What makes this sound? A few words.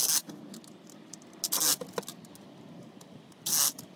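wrench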